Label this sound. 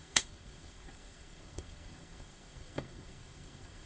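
click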